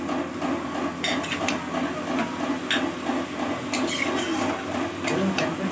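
A spatula stirring and scraping chicken curry in a kadai as the meat is fried down in its masala (kosha). The oil sizzles steadily, with sharp clicks now and then as the spatula knocks against the pan.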